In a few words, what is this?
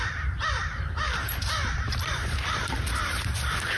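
animal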